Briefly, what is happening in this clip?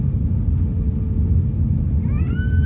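Airliner cabin noise while the plane taxis: a steady low rumble from the engines and rolling wheels, with a steady hum. A few short high rising squeals sound over it.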